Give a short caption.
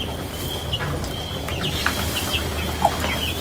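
A small flock of six-week-old chickens, Cornish cross meat birds and egg-layer pullets, peeping and clucking softly: a continuous high chirping with short falling notes, and faint scattered taps.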